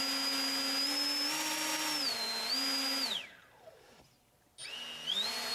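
Brushless RC motor with propeller, driven by an ESC running SimonK firmware, whining as the throttle is stepped up and down. It spins down about three seconds in, stops for a moment, then spools up again with a rising whine and holds a steady speed.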